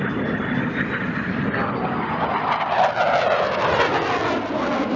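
F-22 Raptor fighter jet engines running at high power, a steady jet noise. A thin whine rises in pitch over the first two seconds, and a falling sweep in pitch comes about three seconds in.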